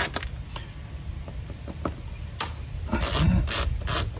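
Ratcheting screwdriver backing out a Phillips screw from a mass airflow sensor: a run of even clicks, about four a second, that pauses for about two seconds with one sharp click, then starts again.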